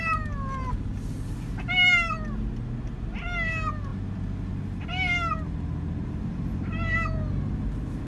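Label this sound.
cat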